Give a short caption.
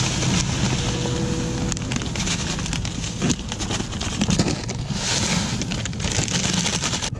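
Foil packets crinkling as they are handled and shaken out over a plastic bowl, in irregular bursts, with wind rumbling on the microphone.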